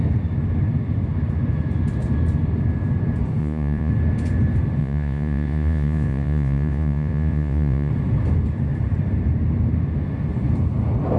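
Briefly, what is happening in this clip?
Tokaido Shinkansen bullet train running, heard from inside the cabin: a steady, loud low rumble with a thin, even whine above it.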